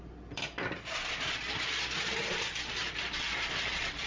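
A sharp knock, then aluminium foil crinkling and rustling steadily as it is handled and shaped.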